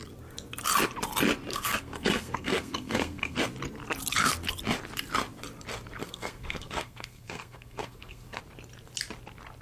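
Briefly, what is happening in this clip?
Close-miked mouth sounds of chewing and crunching a bite of breaded fried chicken.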